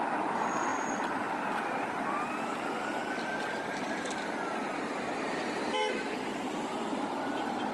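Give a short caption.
Steady city street traffic, cars passing along a multi-lane road.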